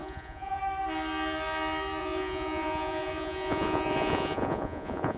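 Horn of an Indian Railways WDM3A diesel locomotive: a short toot, then a long multi-tone blast of about four seconds. Near the end the rumble and clatter of the approaching train takes over.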